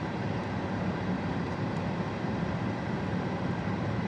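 Steady hum inside a car cabin from the air-conditioning blower running, with no sudden events.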